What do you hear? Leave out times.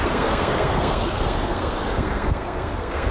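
Choppy lake waves breaking in rows and washing up a sandy shore, a continuous rush of surf that swells and eases with each set. Low wind buffeting on the microphone runs under it.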